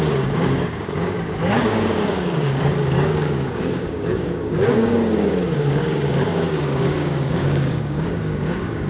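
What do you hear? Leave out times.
Polaris 9R two-stroke snowmobile engine running on its first start after an engine swap.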